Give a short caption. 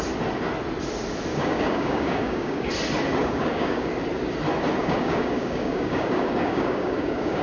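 R62A subway train pulling into the station and braking to a stop, with a loud, steady rumble of wheels on rail.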